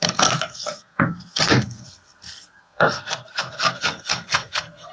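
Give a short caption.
Kitchen knife chopping garlic cloves on a bamboo cutting board: a few sharp knocks, a short pause.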